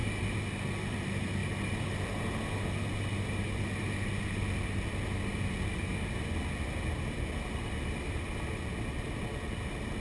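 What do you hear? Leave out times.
A light single-engine airplane's piston engine and propeller droning steadily, heard from inside the cabin along with the rush of air over the airframe.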